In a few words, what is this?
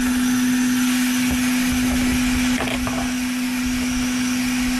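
heat gun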